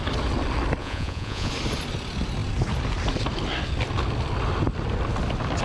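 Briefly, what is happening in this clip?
Wind rushing over the camera microphone as a mountain bike runs downhill on a dry dirt trail, with tyres rolling over the ground and frequent knocks and rattles from the bike over bumps.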